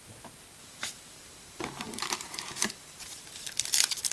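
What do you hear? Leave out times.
A couple of light clicks.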